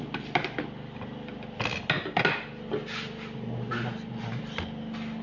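Dishes clinking and knocking on a table as plates of food are set down, with a cluster of sharp knocks about one and a half seconds in, over a steady low hum.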